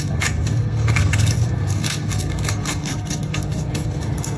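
Kitchen knife cutting through raw green jackfruit, a quick irregular run of small crisp cuts and clicks as the blade works through the spiky rind and fibrous flesh.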